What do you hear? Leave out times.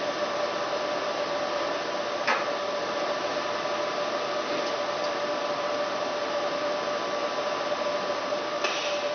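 Arc welding of stainless steel from an inverter welder: a steady hum with a constant whine over it, and a few short bursts of arc hiss.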